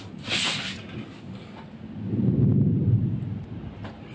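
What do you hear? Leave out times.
Small knocks and a scrape as foam pieces and tools are handled on a cutting mat.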